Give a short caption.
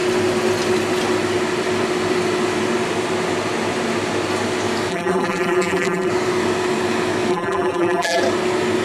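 A steady mechanical hum with a constant tone, over which a wooden spatula stirs laksa paste and water in a metal pot, with a couple of light knocks against the pot.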